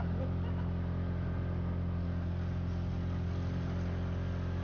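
Tuktuk's engine running at a steady speed while driving, heard from inside the open cab, with an even, unchanging drone.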